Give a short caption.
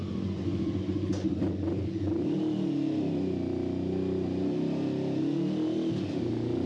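Tuned Honda CB500 parallel-twin engine running loud on a rolling-road dyno under light load, being run in fresh from a rebuild so the piston rings seal. The revs rise and fall for the first part.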